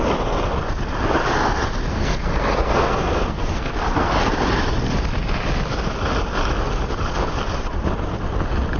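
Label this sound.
skis on snow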